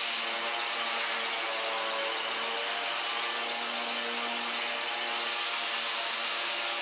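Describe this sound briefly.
Loud, steady running of shop machinery: a motor hum with a strong hiss over it.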